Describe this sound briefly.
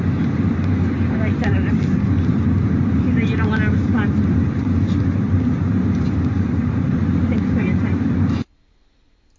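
Steady low roar of an airliner's cabin noise in flight, heard through a phone recording.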